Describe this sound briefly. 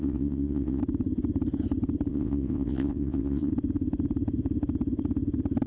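Trail motorcycle engine running steadily under load up a steep, leaf-covered track.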